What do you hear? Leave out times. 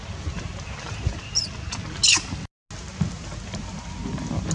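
Steady patter of light rain.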